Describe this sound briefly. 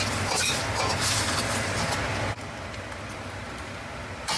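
Metal spatula scraping and tapping against a stainless steel wok as eggs are stir-fried and scrambled, over a steady sizzle of hot oil. The clicks and scrapes come irregularly.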